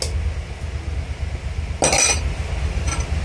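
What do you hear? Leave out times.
A metal spoon tapping an egg shell over and over to crack it.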